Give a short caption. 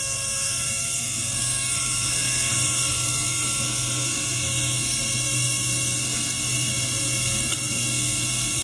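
Ultrasonic tank running: a loud, steady buzzing hiss from the water with many steady high tones, the hiss of cavitation as bubbles form in the liquid. The sound shifts abruptly several times.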